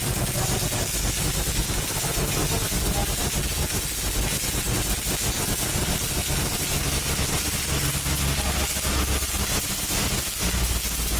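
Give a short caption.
CO2-shielded MIG (gas metal arc) welding arc running steadily with a continuous crackling sizzle.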